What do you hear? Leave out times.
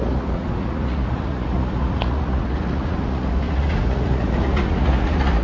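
City street traffic.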